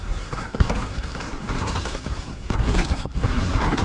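Mountain bike descending a wet, muddy dirt trail: tyres running over the dirt, with the bike clattering and knocking over bumps, a sharp knock about three seconds in, and wind rumbling on the microphone.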